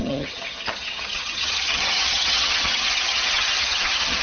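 Fish frying in hot oil in a pan, a steady sizzle that swells louder about one and a half seconds in.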